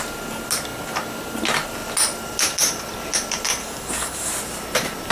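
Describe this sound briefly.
Poker chips clicking against each other as they are counted and stacked by hand: irregular sharp clicks, sometimes several in quick succession, with short pauses between.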